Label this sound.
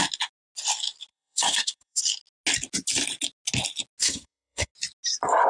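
biscuit crumbs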